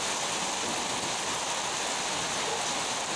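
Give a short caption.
Steady heavy rain falling.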